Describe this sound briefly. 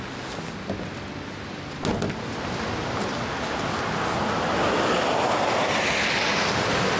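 Rain gear rustling and zippers being pulled as rain pants, a rain jacket and a backpack are put on, with a few sharp clicks along the way.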